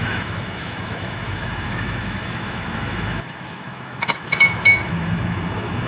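Serrated bread knife sawing through a soft chiffon cake in faint rasping strokes. About four and a half seconds in come a few light clinks with a short ringing tone.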